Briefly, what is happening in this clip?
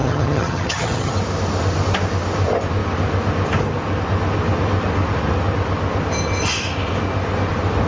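Meitetsu 9500 series electric commuter train pulling away from a station and running, heard from inside the driver's cab.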